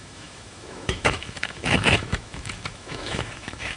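Crisp tortilla chips crackling and snapping as a chip is pulled and broken from a loaded plate of nachos. The irregular crackles start about a second in and are loudest around two seconds in.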